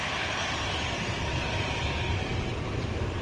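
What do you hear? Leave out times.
Boeing 737-800's twin jet engines running at low thrust as the airliner taxis and turns on the runway.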